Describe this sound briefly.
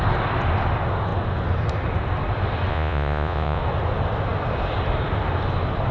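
Jet engines of a Boeing 737-800 running.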